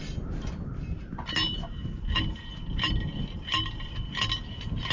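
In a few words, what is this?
fence posts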